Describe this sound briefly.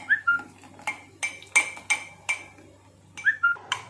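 Metal spoon clinking again and again against a glass tumbler as mango pulp with mint and lemon is stirred.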